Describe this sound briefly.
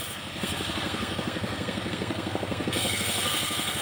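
Single-cylinder diesel engine running steadily, driving a homemade bandsaw mill, with an even fast chugging pulse throughout.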